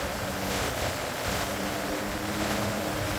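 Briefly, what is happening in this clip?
Jet ski engine running out on the sea, its pitch rising and falling with the throttle, over rushing wind and water noise.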